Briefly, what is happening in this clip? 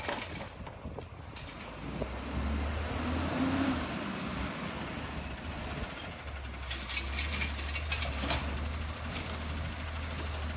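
Diesel engine of an automated side-loader garbage truck running steadily while its arm lifts and tips curbside carts.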